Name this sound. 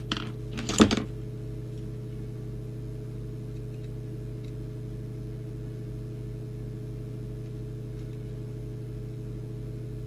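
scraping tool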